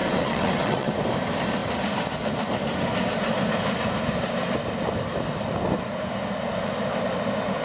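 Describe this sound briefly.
Freight cars of a long mixed freight train rolling past close by.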